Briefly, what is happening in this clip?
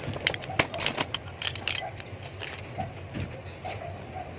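Irregular rustling and small clicks and knocks of a bag and small items being handled and packed by hand.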